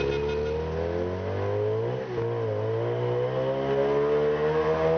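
An engine running and revving up, its pitch climbing slowly with a brief dip about two seconds in.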